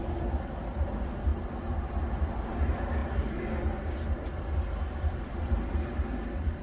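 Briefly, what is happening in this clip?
Car cabin noise: a steady low engine and road rumble heard from inside the car.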